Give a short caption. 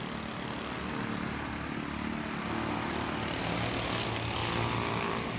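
Street traffic.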